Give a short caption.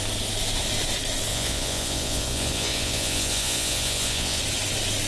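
Beef tenderloin steaks sizzling steadily in a hot stainless-steel frying pan as they are seared on their sides, with a couple of light clicks of metal tongs against the pan.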